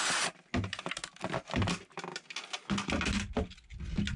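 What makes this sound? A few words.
drill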